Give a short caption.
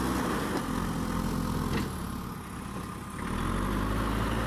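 JCB 3DX Super backhoe loader's diesel engine running steadily while the machine pushes and levels soil with its front bucket, the engine note wavering slightly with the load.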